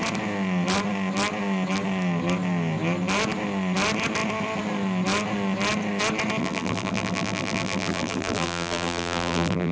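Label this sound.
car engine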